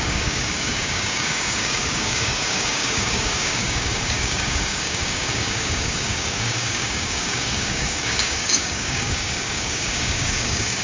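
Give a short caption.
Steady rushing background noise of a workshop.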